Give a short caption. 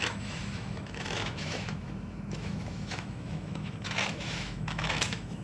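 Scissors snipping through a paper blouse pattern, a run of uneven cuts mixed with the paper rustling and sliding on the table.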